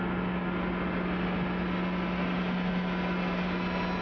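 A loud, steady drone: a dense rumble with one held low tone, unchanging throughout.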